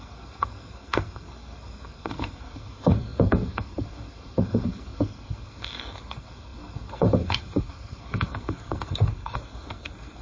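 Hands working in the carburetor compartment of a Stihl MS390 chainsaw during a fuel pickup line swap: irregular clicks, taps and knocks of plastic and metal parts, coming in short clusters, with a brief rustling scrape partway through.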